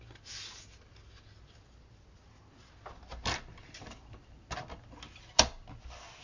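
A paper strip rustling as it is handled and laid on a plastic paper trimmer, with a few light taps and knocks. The sharpest knock comes about five and a half seconds in.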